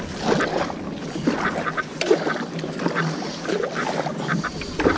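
Kayak paddle dipping and splashing in shallow water as a stand-up paddle board is paddled along, with water sloshing and dripping and small irregular knocks.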